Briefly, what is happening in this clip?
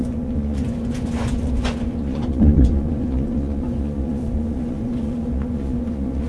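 Cabin ambience of an ICE high-speed train running at slow speed: a steady low rumble under a constant hum.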